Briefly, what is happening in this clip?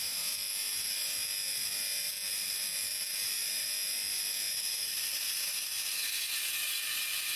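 High-voltage discharge through magnesium shavings.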